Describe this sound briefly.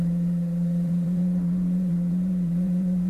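Ferrari 458 Challenge's V8 engine heard from inside the cockpit, running at low revs with a steady note as the car rolls slowly in first gear.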